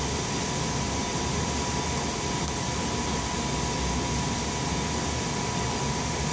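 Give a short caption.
Steady machine hum and hiss of equipment running in a jet cockpit, with a thin steady whine; it does not change.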